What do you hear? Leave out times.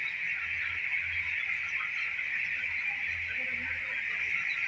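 A large flock of 18-day-old broiler chickens peeping together in a dense, continuous high chatter, thousands of voices overlapping.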